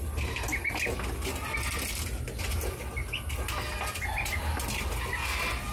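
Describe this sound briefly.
A brood of ducklings peeping in short, high, repeated chirps, with many small sharp clicks as they peck grain from a plastic feeder tray.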